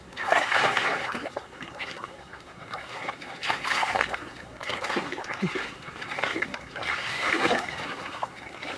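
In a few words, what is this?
water splashing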